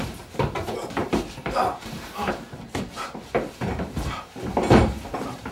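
Irregular knocks and thuds on wood, a dozen or so scattered unevenly, the loudest about four and a half seconds in, as in a scuffle in a wooden room.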